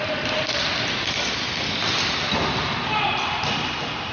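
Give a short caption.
Ball hockey play: sharp knocks of sticks and ball hitting the playing surface and boards, with players' shouts over a constant background of game noise.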